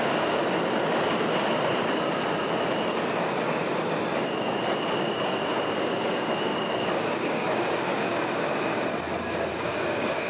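R160 subway train running on the elevated track, with loud, steady wheel-on-rail noise. High, held squeals from its wheels come and go throughout.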